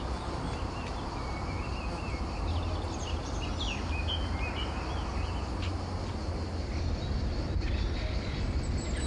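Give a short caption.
Small birds chirping in short, scattered calls over a steady low rumble of background noise.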